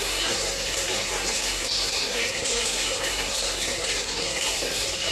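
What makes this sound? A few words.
water tap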